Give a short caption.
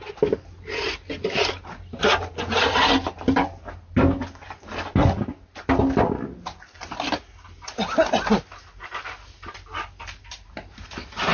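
Trowel scraping and knocking plaster mix in a metal basin, a run of short irregular strokes.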